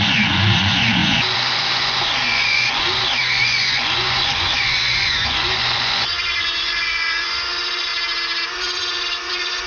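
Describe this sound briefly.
Angle grinder clamped in a bench vise, running with a sanding disc while a small knife piece is pressed against it; its whine wavers with the load and jumps in pitch in sudden steps.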